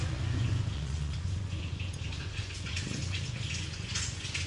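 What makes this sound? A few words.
vehicle engine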